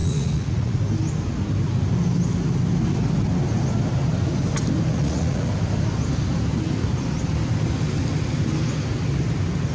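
Steady low background rumble, with faint short high chirps now and then and a single sharp click about five seconds in.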